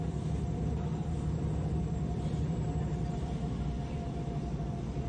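Diesel engine of a 2014 MAN Lion's City G articulated bus idling steadily: a low, even rumble with a steady high tone over it.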